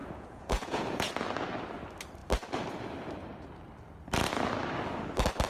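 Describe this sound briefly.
A Neon Splatter firework cake firing in sequence.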